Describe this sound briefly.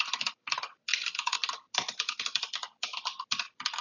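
Typing on a computer keyboard: quick runs of keystrokes with brief pauses between them.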